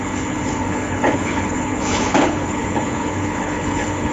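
A few short knocks, the loudest about two and a half seconds in, over a faint steady hum.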